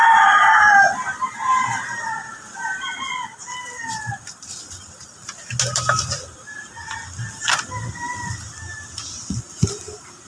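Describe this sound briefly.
A rooster crowing.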